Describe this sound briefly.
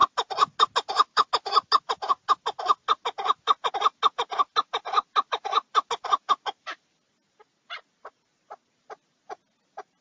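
Alectoris partridge (keklik) calling: long runs of rapid, rhythmic clucking notes.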